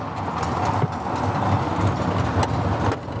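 Ride noise inside an open, canopied sightseeing vehicle moving through city streets: a steady rumble of tyres and running gear, with a few light knocks and rattles.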